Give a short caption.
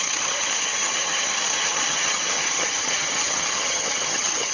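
Gouge cutting across the face of a spalted beech bowl blank spinning on a wood lathe: a loud, steady cutting noise as the underside is turned down below a raised rim so the bowl will sit flat.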